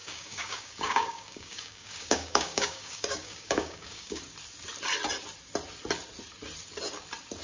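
Metal ladle scraping and clicking irregularly against a steel kadai as onions and ginger-garlic paste are stirred and sautéed in oil, with a light sizzle of frying underneath.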